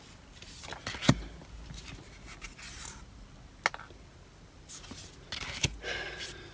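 Tarot cards being handled: cards slid off the decks and set down, giving soft rustles and about three sharp taps.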